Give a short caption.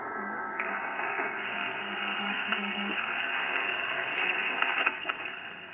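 Receiver audio from a Ten-Tec Jupiter 538 HF transceiver being tuned across the 40 m amateur band: steady static with a Morse code tone through a narrow CW filter. Later the receive bandwidth is opened up in steps, so the hiss turns wider and brighter.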